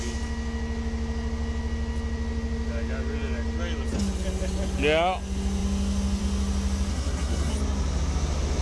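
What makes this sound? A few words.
vehicle engine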